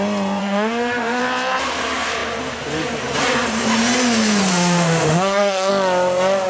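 Rally car engines revving hard through a tight junction. One engine note dips sharply about five seconds in as the car brakes for the corner, then climbs again as it accelerates away.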